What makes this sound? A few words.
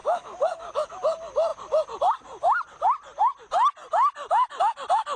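human voice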